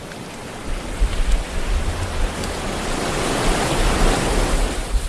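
Ocean surf: a steady wash of breaking waves that swells about two and a half seconds in and fades out near the end.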